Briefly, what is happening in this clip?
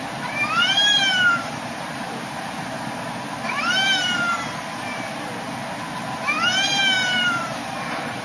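A domestic cat meowing over and over.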